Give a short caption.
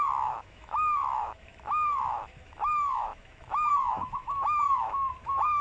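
Zebra dove (perkutut) singing close up.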